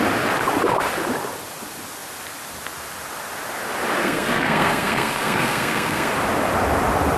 Under the sand around St Ninian's Isle, Shetland - Listening under the sand
The hydrophones made by Jez Riley French are slightly buoyant which is often a good thing, but less so when trying to record in forceful waters which tend to drag them around quite a lot. To solve this problem and also to be able to hear the sea turning the sand about on its bed, I buried my hydrophones in the sand and listened to the tide working above them. Recorded with hydrophones made by Jez Riley French and FOSTEX FR-2LE.
Shetland Islands, UK